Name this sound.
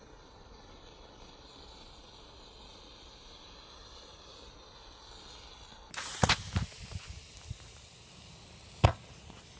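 burning lithium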